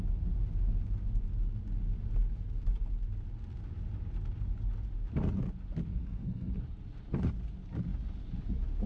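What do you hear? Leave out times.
Ford EcoSport driving on wet roads: a steady low rumble of engine and tyre noise.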